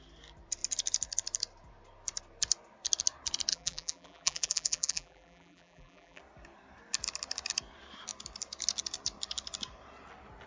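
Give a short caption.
Fast typing on a hot-swappable mechanical keyboard with bare, keycap-less Kailh Box White clicky switches: a sound test.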